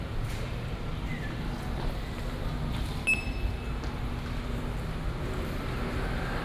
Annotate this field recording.
From the station platform, To the station hall, Go outside the station, Footsteps